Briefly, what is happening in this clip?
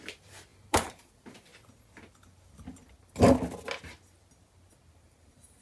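Handling noises of small parts and tools on a workbench.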